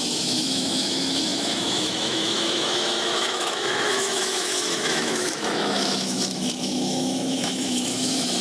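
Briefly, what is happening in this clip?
Several race trucks running laps on a short oval, the engines rising and falling in pitch as the pack goes around the turns and passes by, loud throughout.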